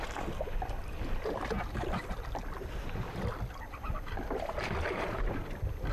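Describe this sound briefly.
Water sloshing and splashing around a small boat at sea.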